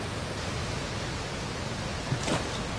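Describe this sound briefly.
Steady outdoor background hiss. A few brief, faint clicks and short sharp sounds stand out here and there.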